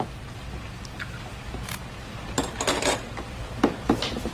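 Chopsticks and tableware clinking against dishes as people eat: scattered short taps and clinks over a low steady room hum.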